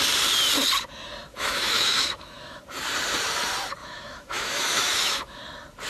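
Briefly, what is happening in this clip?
A woman blowing hard onto wet poured acrylic paint to push it across the canvas.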